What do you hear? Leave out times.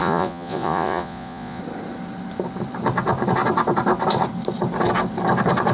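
A coin scraping the silver latex coating off a lottery scratch card in quick, rapid strokes.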